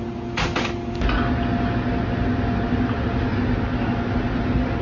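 A steady mechanical hum with a few clicks or knocks about half a second to a second in, after which the hum runs a little louder.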